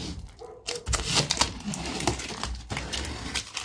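Protective plastic film being peeled and pulled off a new window frame: a soft rustle, then from about a second in a louder, dense crackle of many small clicks.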